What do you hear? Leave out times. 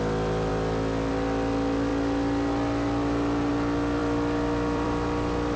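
OBS pickup truck's engine making a drag-strip pass.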